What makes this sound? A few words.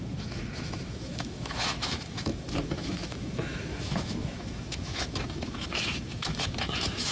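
paper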